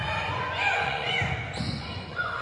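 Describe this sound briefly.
Volleyball rally on a hardwood gym court: repeated thuds from the ball and players' feet, short squeaks, and players' voices calling out, all echoing in a large hall.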